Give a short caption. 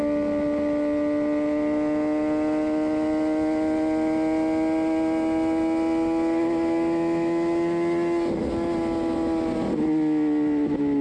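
Kawasaki ZX-10R inline-four superbike with a Spark full race exhaust system, heard close up while riding.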